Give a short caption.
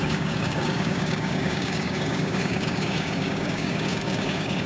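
Motor vehicle engines running steadily.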